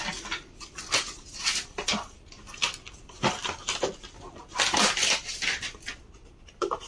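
Handling noises: a quick run of irregular rustles and scrapes, about a dozen short bursts, the loudest a little past halfway, stopping shortly before the end.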